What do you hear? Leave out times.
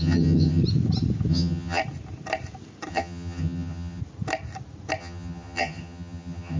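Kitchen knife chopping garlic cloves on a wooden cutting board.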